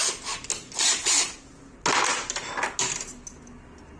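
Metal drill bits clinking and rattling as they are handled and swapped in a cordless drill's chuck, in two bursts of quick clicks.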